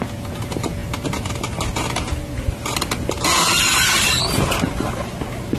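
Many light clicks, knocks and creaks from the moving parts of a homemade walking robot costume, with a louder burst of hissing noise from about three and a half to four and a half seconds in.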